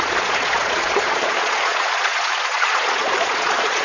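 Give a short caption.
Field recording of running water, a steady splashing hiss, played back through a high-pass filter whose cutoff is being swept.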